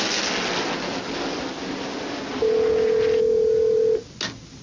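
Stock-car race-track noise fades out. A telephone ring tone then sounds once, steady for about a second and a half, and is followed by a click as the handset is picked up.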